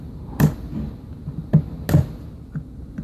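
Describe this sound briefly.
Fingers handling a plastic tablet, with about half a dozen scattered sharp clicks and taps against its casing.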